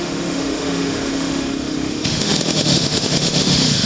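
Small engine of a Tanika brush cutter running on carburetor cleaner sprayed into its air intake. It runs steadily at low speed, then about two seconds in revs up sharply and loudly. It runs only briefly this way, and the owner takes that to mean the carburetor itself must be opened.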